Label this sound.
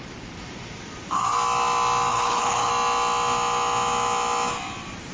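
train horn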